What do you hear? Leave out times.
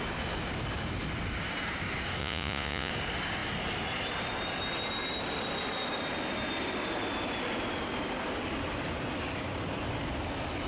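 An Airfast McDonnell Douglas MD-80-series jet's rear-mounted Pratt & Whitney JT8D engines running steadily on final approach and landing, getting a little louder as it nears.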